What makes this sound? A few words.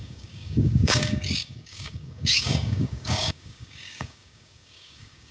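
air rifle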